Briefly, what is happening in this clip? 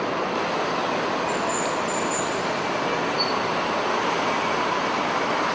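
Street traffic: cars and a trolley bus driving past, a steady roadway noise.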